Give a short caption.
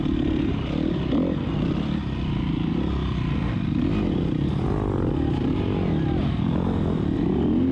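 2013 KTM 250 XC-F four-stroke single-cylinder dirt bike engine running hard under race load, its pitch rising and falling continuously with the throttle.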